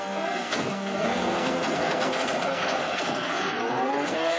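A Lamborghini Aventador V12 and a turbocharged VW Polo R32 rev at a drag-race start line, then launch, their engine notes rising in pitch together about three and a half seconds in.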